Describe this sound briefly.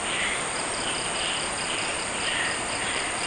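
Crickets and other night insects chirping steadily, with repeated short chirps, rapid trills and a constant high whine.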